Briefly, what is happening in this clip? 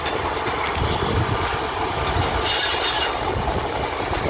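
Indian Railways express train, hauled by an electric locomotive, rolling past at low speed as it pulls into the station, its wheels rumbling and clattering over the rails.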